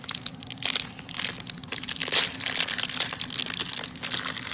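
A crinkly plastic toy wrapper being pulled open by hand, crackling irregularly throughout, with one sharp, louder crackle about halfway through.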